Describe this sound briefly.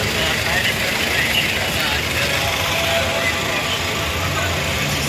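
Steady road traffic noise from cars passing on a street, a continuous low rumble with indistinct background voices.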